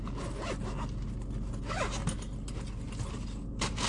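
Zipper on a fabric makeup bag being pulled open in several short rasps, the longest and loudest near the end.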